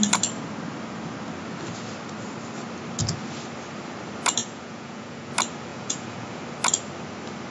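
A computer mouse clicking: a scattered handful of short, sharp clicks, some in quick pairs, over faint room hiss.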